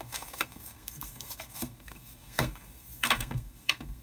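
Handling noise from laptops being shifted on a glass-topped desk: scattered light clicks and taps, with two sharper knocks about two and a half and three and a quarter seconds in.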